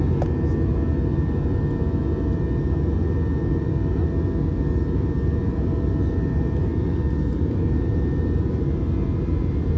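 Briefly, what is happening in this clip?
Steady engine and airflow noise inside an airliner's cabin in motion: a constant low rumble with a faint steady hum over it, unchanging throughout.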